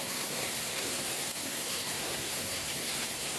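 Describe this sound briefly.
Heavy rain pouring steadily, splashing onto a flooded concrete walkway and surrounding plants.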